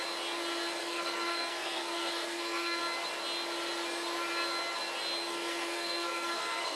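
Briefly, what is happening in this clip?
Router spindle on a greenBull CNC machine running at speed while its bit cuts a part out of wood sheet: a steady whine with a hiss and no break.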